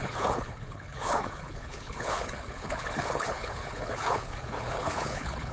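Lake water splashing and thin ice breaking as a man swims through it, a splash about once a second over a steady low rumble.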